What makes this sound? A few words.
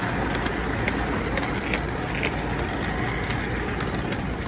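model train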